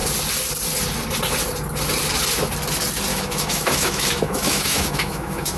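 Rummaging through a bag: uneven rustling of paper and plastic with small clicks, and one sharp click about three and a half seconds in.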